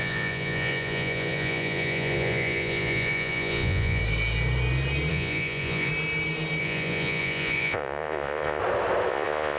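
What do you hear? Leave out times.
Sukhoi Su-27 fighter jet engines across several edited shots: a steady high turbine whine.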